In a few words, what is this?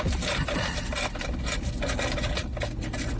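phone handling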